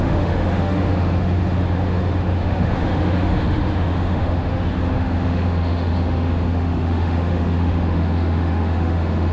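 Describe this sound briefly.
Four-wheel-drive's engine running hard under load as it drives up a soft sand dune track.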